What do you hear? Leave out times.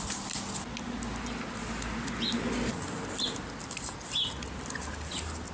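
A puppy gnawing and mouthing an apple: faint scattered crunches, clicks and rustles.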